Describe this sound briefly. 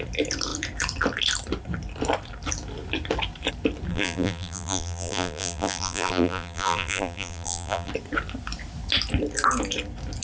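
Close-miked wet chewing, smacking and squishing of soft raw seafood: soy-marinated raw shrimp, salmon and sea urchin roe. Many small wet clicks and lip smacks.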